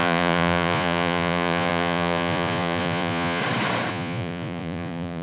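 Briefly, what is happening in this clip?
A small wave breaking and washing up a sandy beach.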